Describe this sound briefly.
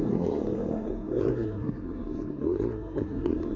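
Two-stroke single-cylinder engine of a freshly rebuilt 1986 Maico MStar 500 dirt bike being ridden during break-in, its revs rising and falling, with scattered clatter.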